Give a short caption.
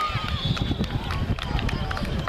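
Voices of players and spectators calling out across an outdoor rugby pitch, with a few sharp clicks.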